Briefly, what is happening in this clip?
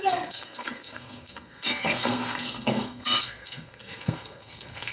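Metal spatula stirring a watery vegetable curry in an aluminium kadai, scraping the pan and clanking against its sides a few times.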